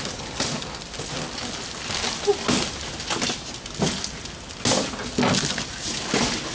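Large cardboard box being dragged and tilted: cardboard scraping and rustling, with two sharp knocks, about two and a half and four and a half seconds in.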